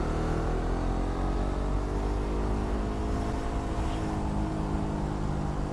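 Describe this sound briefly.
Suzuki GSX150 Bandit's single-cylinder engine running on the road.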